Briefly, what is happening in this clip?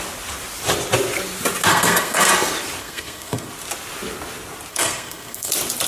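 Irregular crackling, scraping and clicking at the seam of a 1987 Porsche 911 Carrera 3.2's front fender as it is worked loose by hand.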